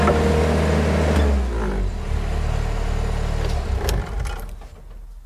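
Engine of a small caged-cab loader running, heard from inside the cab; its revs drop about one and a half seconds in, then it is switched off and runs down to a stop around four to five seconds in, with a click near the end.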